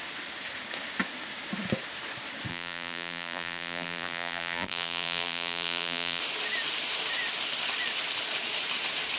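An aluminium lid is set onto a wok with a couple of light knocks, over a steady hiss. The hiss gets a little louder and brighter about halfway through.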